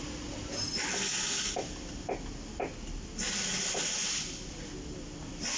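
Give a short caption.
Hand tools working on a van's front-end fasteners.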